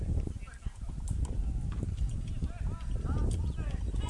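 Footballers' shouts on the pitch during play, loudest in the second half, over a steady low rumble, with a few short knocks.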